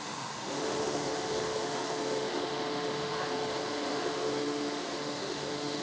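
Train running: a steady mechanical hum with a rushing noise underneath, growing louder about half a second in.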